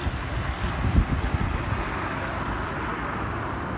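Steady wash of city street traffic from the road below, with a few low thumps about a second in.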